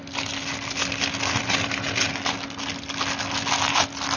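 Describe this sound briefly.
Thin plastic wrapping crinkling and rustling in irregular bursts as a new laptop cooling fan is unwrapped and handled, with a few sharp clicks and taps. A faint steady hum runs underneath.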